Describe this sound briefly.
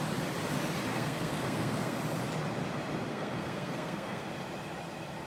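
Nishitetsu 5000 series electric train pulling out of a station.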